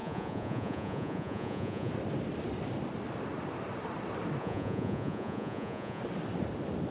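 Steady rush of sea waves on the shore, mixed with wind.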